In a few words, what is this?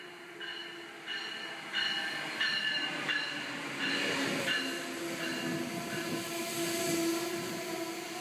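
train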